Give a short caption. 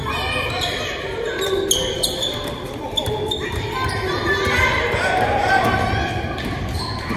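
Basketball game on a wooden gym floor: the ball bouncing, short high squeaks of sneakers on the hardwood, and background voices of players and spectators, all echoing in the hall.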